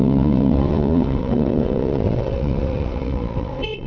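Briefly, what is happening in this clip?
Cagiva Mito 125's single-cylinder two-stroke engine revved hard while riding, its pitch rising and dropping back with each gear change.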